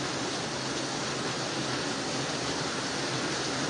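Fast-flowing floodwater rushing through a street, a steady, even roar of moving water.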